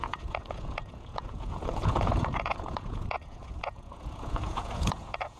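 Mountain bike rattling over a rough, overgrown dirt trail: irregular sharp clicks and knocks from the bike over a steady rushing noise.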